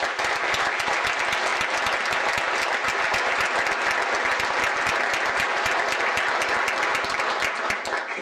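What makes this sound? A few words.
applause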